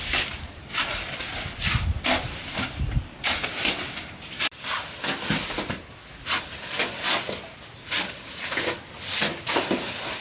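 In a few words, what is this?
shovel scraping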